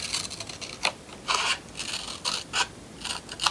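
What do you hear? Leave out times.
Scissors cutting a slot into a thin paper index card: a run of quiet, short snips.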